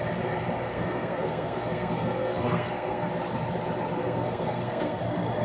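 Aquarium pump running: a steady low hum and rumble.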